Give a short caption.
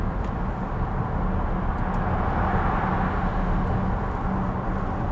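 Inside the cabin of a 2013 Range Rover Vogue 3.0 TDV6 at motorway speed on a wet road.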